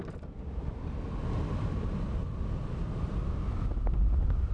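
Rushing wind buffeting the microphone in the open cockpit of a Cimbora primary glider during a winch launch, a dense low rumble that grows louder as airspeed builds.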